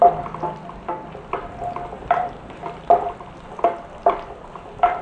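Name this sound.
stirring spoon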